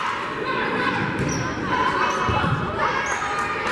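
Volleyball rally in a gym: a few sharp slaps of the ball off players' hands and arms, about one and a half seconds apart, over players calling out and spectators talking, echoing in the large hall.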